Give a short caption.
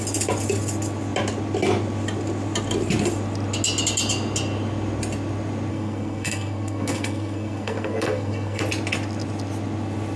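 Wire balloon whisk beating eggs and sugar in a stainless steel bowl over a hot water bath, the wires clinking rapidly against the metal.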